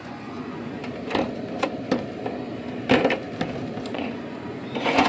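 Handling noise from a hand setting up and adjusting a phone camera: irregular taps and knocks, bunched together about four and a half seconds in, over a steady room hiss.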